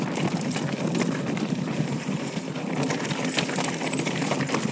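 Intense ACV mountain bike rolling over a dry, rough dirt trail: a steady rumble of tyres on dirt and stones with constant clicking and rattling from the bike, and a few sharper knocks about two seconds in.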